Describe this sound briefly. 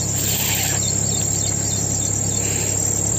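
Steady outdoor background noise with a continuous high-pitched insect trill, like crickets, and a few faint soft noises and clicks.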